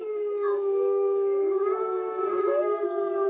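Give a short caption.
Wolves howling in chorus, a white Arctic wolf among them: several long, overlapping howls that glide up and down in pitch.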